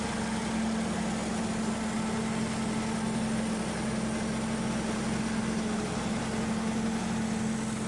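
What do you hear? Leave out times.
Backhoe engine running at a steady speed while the machine is driven into position, a loud, even drone with one strong low tone.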